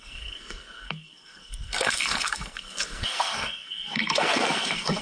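Water splashing and sloshing beside a canoe, in a burst about one and a half seconds in and again from about three and a half seconds in, as a hooked fish thrashes at the surface on a fly line.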